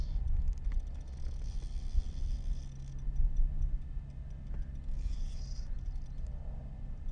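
A loud, uneven low rumble, with a feeder rod's spinning reel being wound in over it: faint ticking and four short high whirring spells as the line comes in.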